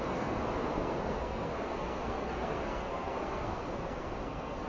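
Strong wind buffeting the microphone over the rush of surf breaking on the shore, a steady noise with no letup.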